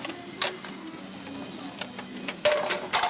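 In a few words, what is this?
frying food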